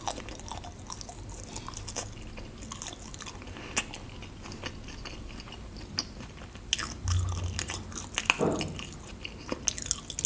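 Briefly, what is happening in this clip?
Close-miked chewing and biting of luk chup, Thai mung bean paste sweets in an agar jelly coating.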